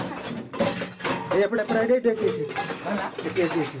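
A bamboo stick knocking and rattling against metal pots and plastic containers as it pokes among them, with voices talking over it.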